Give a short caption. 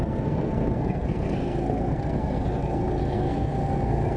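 Racing go-kart engine heard from the driver's seat, running hard and loud, its pitch rising and falling slowly as it revs up and eases off through the lap.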